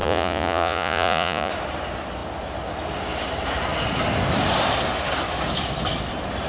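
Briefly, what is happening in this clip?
Distant Liebherr scrap handlers working a ship: a dense, steady industrial din of machine engines and scrap metal.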